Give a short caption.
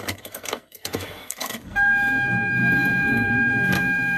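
Keys jangling and clicking at the ignition of a 2004 Ford F650 truck.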